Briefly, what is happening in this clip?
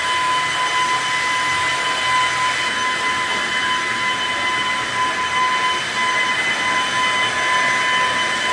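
Ryobi One+ 18V brushless stick vacuum running on carpet.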